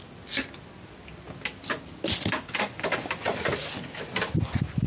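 Scattered small clicks, taps and rustles of hands handling loose wires and a circuit board on a workbench, thickening into denser knocks near the end. A faint, steady high-pitched whine runs underneath.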